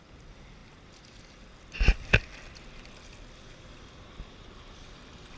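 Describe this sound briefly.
Water lapping and wind around a jet ski floating with no engine heard, as a man in the water hauls himself onto its stern.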